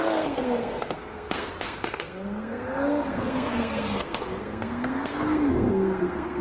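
A car engine accelerating hard away through the gears, its note climbing and dropping back three times at the upshifts, with a few short sharp cracks in between.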